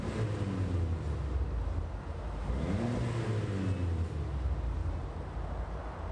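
Exhaust note of a Seat Ibiza 1.2 FR with a non-resonated stainless steel cat-back sport exhaust, revved twice over a steady low drone. The pitch rises and falls near the start and again about two and a half seconds in, then settles lower near the end.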